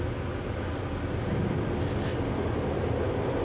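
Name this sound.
ratchet wrench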